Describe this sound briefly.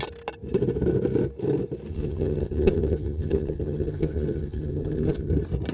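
Hand scrub brush working CLR foam over a glass shower door, scrubbing off hard-water lime and calcium deposits.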